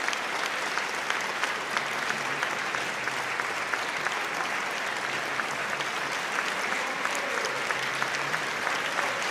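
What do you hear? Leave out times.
Large concert-hall audience applauding steadily, a dense clatter of many hands clapping.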